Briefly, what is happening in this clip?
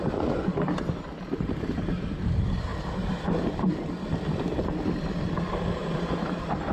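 Specialized Turbo Levo electric mountain bike riding down a dirt forest trail: tyres rolling over dirt, roots and twigs, with the bike rattling and short knocks as it hits bumps.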